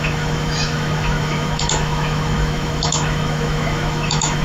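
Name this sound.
computer mouse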